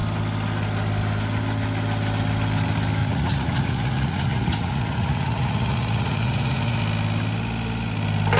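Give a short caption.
Yanmar mini excavator's diesel engine running steadily under hydraulic load.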